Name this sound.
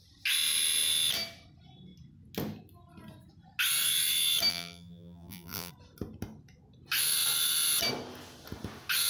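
electric screwdriver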